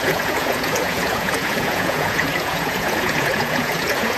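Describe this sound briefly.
Shallow creek water running steadily over rocks, with a few brief soft knocks scattered through it.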